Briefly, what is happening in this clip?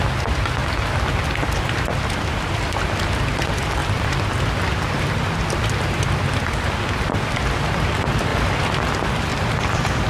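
Steady rain falling, with frequent single drops landing close by as sharp taps at irregular intervals.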